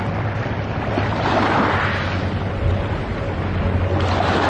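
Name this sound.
sea waves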